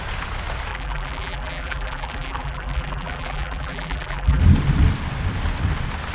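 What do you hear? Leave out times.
Steady rain falling on garden surfaces during a thunderstorm.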